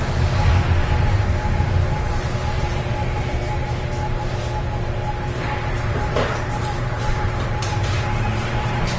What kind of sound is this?
Small General Store